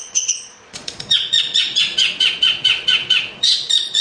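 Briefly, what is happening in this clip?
Long-tailed shrike (cendet) singing in full voice: a string of short, sharp, evenly spaced notes.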